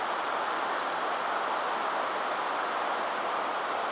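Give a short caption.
Shallow mountain river rushing steadily over a stony bed.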